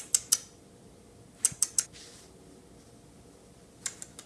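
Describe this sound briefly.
Light, sharp clicks in quick bursts of three to six, in about six groups separated by short pauses.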